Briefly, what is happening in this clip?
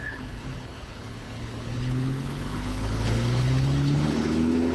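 Several Volkswagen Sciroccos accelerating hard in turn, in separate cuts. In each, the engine pitch climbs through the revs, drops at a gear change and climbs again.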